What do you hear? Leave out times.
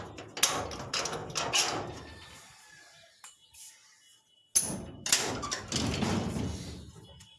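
A door being unbolted and opened: metal bolts and latches clacking, with knocks and thuds against the wooden door and frame.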